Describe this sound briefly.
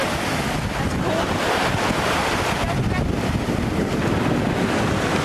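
Wind buffeting the microphone over surf washing on the shore, a steady rough rush.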